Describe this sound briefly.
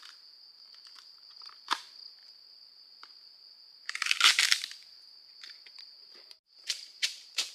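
Steady, high-pitched insect chirring throughout.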